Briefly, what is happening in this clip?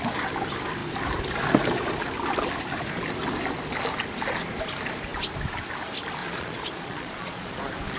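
Water lapping and trickling around a small boat, with scattered light clicks and knocks.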